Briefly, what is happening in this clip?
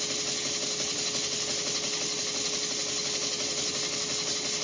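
3-inch scale Garrett DCC traction engine running on compressed air, with rapid, even exhaust beats over a strong steady hiss of air. There is an air leak where the lubricator's oil pipe should connect.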